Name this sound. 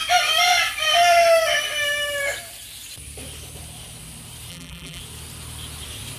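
rooster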